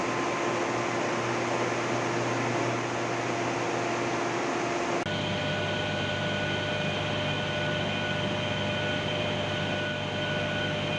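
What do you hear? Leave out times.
Steady industrial machinery noise in a large workshop: a broad hiss with low hum, like big fans or ventilation running.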